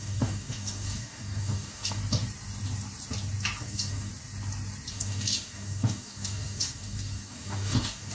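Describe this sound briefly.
Hot cooking oil crackling in a frying pan: scattered, irregular sharp pops and spits.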